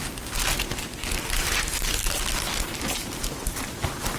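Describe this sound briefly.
Thin Bible pages rustling as they are turned, in a few separate short crinkles.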